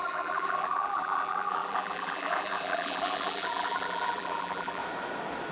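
Stadium crowd noise in a large domed ballpark, with several long held tones sounding over the murmur.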